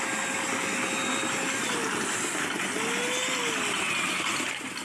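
Handheld electric paint spray gun running steadily as it sprays paint onto roof tiles.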